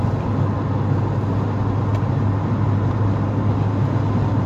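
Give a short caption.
Steady road and engine noise of a car driving at speed, heard from inside its cabin.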